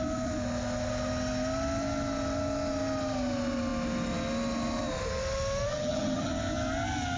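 FPV quadcopter's brushless motors and propellers whining, the pitch sagging about four and a half seconds in and climbing again near the end as the throttle changes, over a low wind rumble on the onboard camera's microphone.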